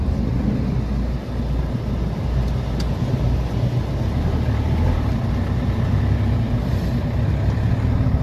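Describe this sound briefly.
Car driving, heard from inside the cabin.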